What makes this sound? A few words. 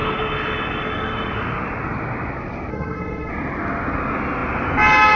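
vehicle horn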